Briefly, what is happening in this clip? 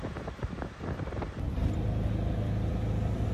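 A road vehicle travelling, with engine and road noise.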